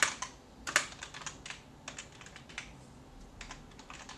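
Computer keyboard being typed on in quick irregular runs of key clicks, with a couple of harder strokes just after the start and about a second in.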